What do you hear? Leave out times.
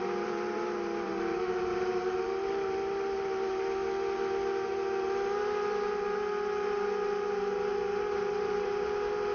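ZMR250 250-size quadcopter's brushless motors and propellers whining in flight, heard on board.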